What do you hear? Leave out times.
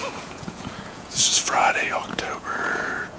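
A man whispering close to the microphone in short phrases with pauses, with a few sharp clicks in between.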